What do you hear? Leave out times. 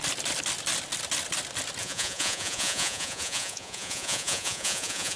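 A whole carp grilling on a bamboo rack over a wood fire.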